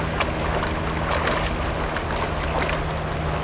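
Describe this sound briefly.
Shallow river water rushing steadily, with repeated short splashes from a Bouvier des Flandres wading and dunking its head in the current. A steady low hum runs underneath.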